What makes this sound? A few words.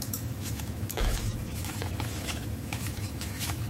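trading cards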